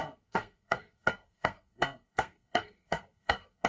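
Wooden drumsticks striking a drum practice pad in slow, evenly spaced alternating single strokes, about three a second, each a sharp crack. These are quintuplets played dead slow as a rudiment exercise.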